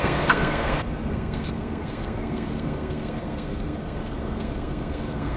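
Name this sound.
spray can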